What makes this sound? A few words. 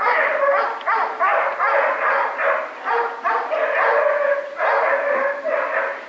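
animal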